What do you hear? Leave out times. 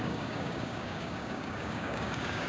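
Steady road and engine noise of a vehicle driving along a highway, heard from on board.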